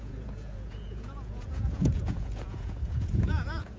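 Outdoor sound of a casual football game on a dirt pitch: players' voices and a shout near the end, over a low wind rumble on the microphone. A sharp thud about two seconds in, the loudest sound, is a ball being kicked.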